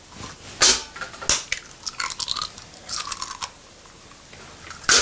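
An egg cracked by hand into a plastic mixing bowl: a few sharp clicks of eggshell, the loudest near the end, with soft faint sounds between.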